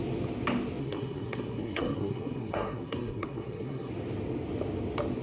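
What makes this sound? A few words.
spatula on pot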